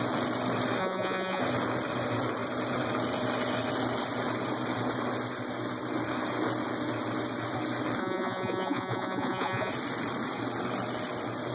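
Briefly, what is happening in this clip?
Flexographic label printing press running at speed: a steady whir of rollers and moving web, with a faint hum.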